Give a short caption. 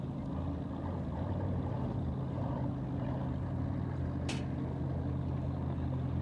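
Motorboat outboard engines running.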